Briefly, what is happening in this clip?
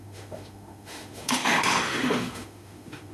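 Metal spoon clattering and scraping against a saucepan and a baking dish while béchamel sauce is spread.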